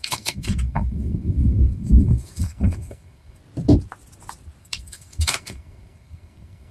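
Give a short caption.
Handling noises from hand-sewing work.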